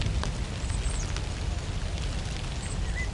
Das Nasse Dreieck (The Wet Triangle), wildlife and the distant city in a secluded green space, once part of the Berlin Wall, Berlin, Germany - Spatial thunder, crackly rain, evening blackbirds
Deutschland, 11 March 2021